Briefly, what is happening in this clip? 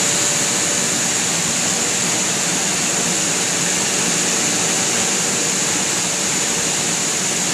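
Large Cummins generator sets running in an enclosed generator room: a loud, steady machine drone with hum tones and a strong hiss, unchanging throughout.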